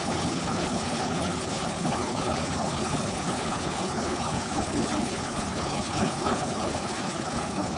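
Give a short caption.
John Deere No. 5 sheller running, driven by a half-scale Case 65 steam engine: a steady mechanical clatter with a few sharper knocks now and then.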